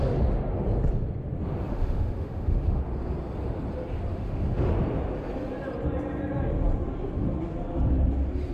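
Mountain bike rolling fast over plywood skatepark ramps: a steady rumble of tyres on wood and air rushing over the handlebar-mounted camera.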